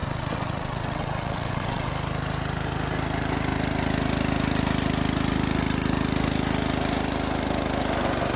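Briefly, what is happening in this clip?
Briggs & Stratton 5.5 hp Intek small engine running steadily, driving the hydraulic pump of a chainsaw bar that cuts through a wooden board.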